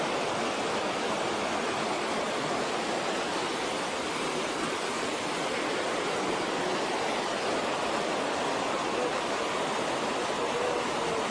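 Whitewater of a mountain stream pouring over boulders in a small waterfall cascade: a loud, steady rushing.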